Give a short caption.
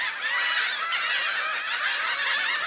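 A flock of gulls, among them small dark-hooded gulls, calling all at once while feeding on fish: a dense, unbroken chorus of many overlapping short cries.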